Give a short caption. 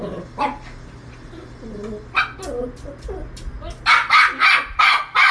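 A puppy barking at its own reflection in a mirror.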